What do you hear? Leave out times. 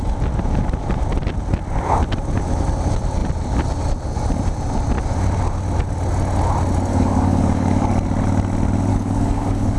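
Big Dog K9 chopper's V-twin engine running under way, with wind rushing over the microphone.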